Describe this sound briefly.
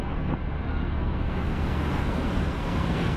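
Motorcycle running steadily at road speed, its engine note under a heavy rush of wind on the microphone.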